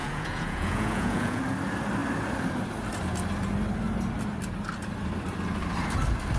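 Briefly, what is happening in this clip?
Garbage truck engine running and being revved hard.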